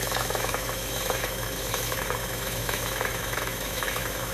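Handheld battery milk frother whirring steadily in a mug of bulletproof coffee, whipping the coffee, butter and cream into a foam.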